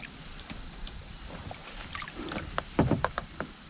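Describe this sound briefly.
Kayak paddle strokes: the blades dip and splash in calm creek water, with drips.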